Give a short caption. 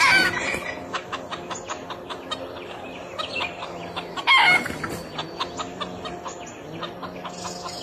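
Red junglefowl calling: a few short sharp calls.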